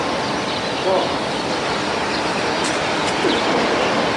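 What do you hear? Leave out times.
Outdoor ambience: a steady wash of background noise with scattered small bird chirps and a few faint distant calls.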